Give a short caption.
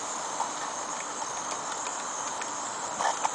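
Mamod steam beam engine being turned over by hand at the flywheel with the steam valve cracked, spitting condensate from its cylinders.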